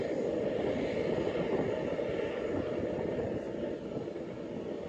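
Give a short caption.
Aircraft engines running steadily: a continuous hum and rush.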